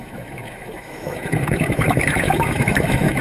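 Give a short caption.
Scuba breathing heard underwater.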